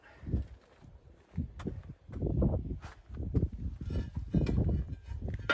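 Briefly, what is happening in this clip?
Wooden folding chairs being picked up, folded and carried, with irregular knocks, clatter and footsteps on a concrete patio.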